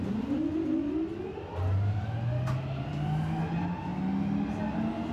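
Valmet–Strömberg M100 metro train's AC traction drive whining as the train accelerates away from a station. Several tones glide upward in pitch, and a fresh lower tone starts about one and a half seconds in and climbs again.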